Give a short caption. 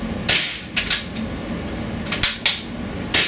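QB78 Deluxe .22 air rifle, fed from an HPA tank through a remote hose, fired shot after shot in a rapid, uneven string of sharp pops and clicks. The tank valve is shut, so this is bleeding off the pressure left in the hose and gas tube before it is unplugged.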